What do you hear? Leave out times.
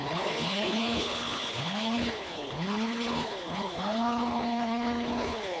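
Two-stroke chainsaw cutting.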